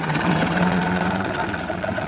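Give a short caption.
Farm tractor's diesel engine running steadily as the tractor pulls a rear tillage implement through the soil.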